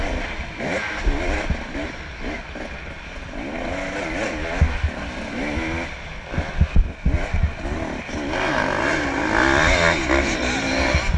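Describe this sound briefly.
Dirt bike engine run hard on a rough trail, its pitch climbing and dropping again and again with the throttle, with occasional sharp thumps.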